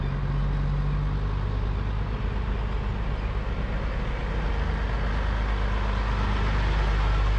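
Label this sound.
truck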